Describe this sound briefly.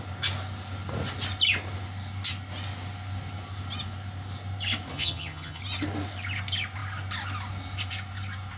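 Budgerigars chirping: many short, scattered high calls and quick warbles throughout, over a steady low hum.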